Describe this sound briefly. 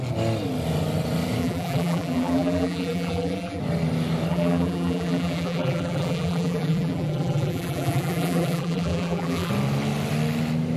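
Many compact-car engines running at once, revving up and down and overlapping, with occasional sharp crashes as the cars ram each other.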